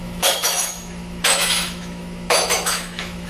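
Thin steel sheet metal being handled and shifted on a concrete floor: four short metallic clanks with a brief ring, about a second apart, the last one smaller.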